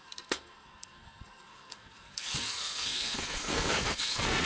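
A sharp knock as an angle grinder is handled, then the grinder switches on a little over two seconds in, a brief rising whine as it spins up, and runs loud and steady with its disc grinding against a metal square tube.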